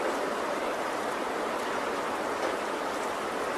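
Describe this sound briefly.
Steady rain falling, a continuous even hiss with faint scattered drop ticks.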